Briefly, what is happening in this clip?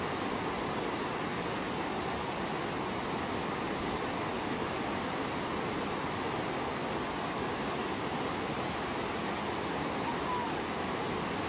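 Whitewater river rapids rushing steadily, a continuous even wash of water noise.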